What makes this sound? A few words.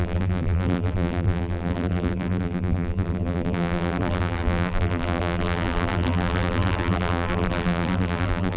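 ATV engine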